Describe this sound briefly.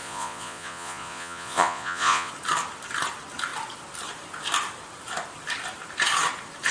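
A whippet crunching a hard treat.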